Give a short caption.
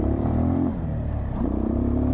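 Dirt bike engine pulling hard through the gears.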